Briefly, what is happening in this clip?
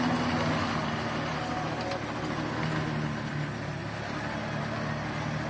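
Compact tractor's diesel engine running steadily while it pulls a rotavator through waterlogged mud, with the churning of water and soil underneath; the sound fades gradually as the tractor moves away.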